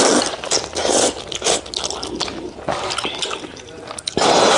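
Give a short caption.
A person slurping and chewing wide handmade wheat noodles in a series of short, irregular slurps with chewing in between.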